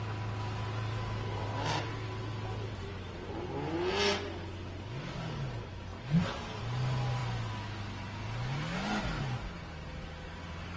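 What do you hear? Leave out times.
Lamborghini Veneno's V12 engine running steadily.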